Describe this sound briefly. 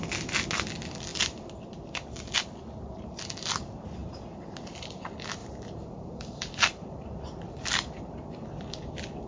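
Peel being torn off an orange by hand: irregular sharp snaps and crackles as the rind and pith pull away.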